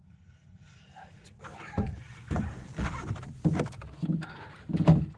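Boat motor running with a steady low hum while trolling. From about one and a half seconds in, a run of loud, irregular knocks and thumps comes over it.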